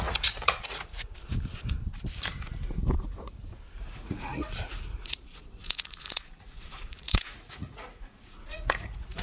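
Irregular scraping, crackling and clicking of a gloved hand picking at loose mortar and debris in the gap between brickwork and the top of a uPVC window frame, with one sharper click about three-quarters of the way through.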